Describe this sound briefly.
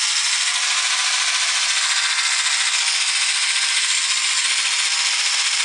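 A small DC gear motor is plugged into a USB port with a couple of clicks.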